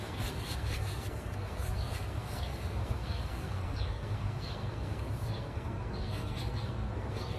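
Outdoor ambience: birds chirping now and then over a steady low rumble.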